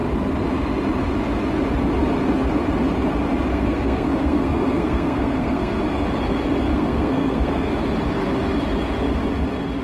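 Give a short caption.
Alstom ED250 Pendolino electric multiple unit pulling away from a platform.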